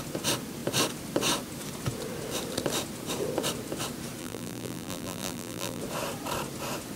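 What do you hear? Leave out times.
Pencil drawing on lined paper: faint, short scratching strokes at irregular intervals.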